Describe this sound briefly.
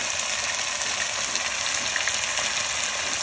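Lamb cubes sizzling in hot oil as they sear in a pot.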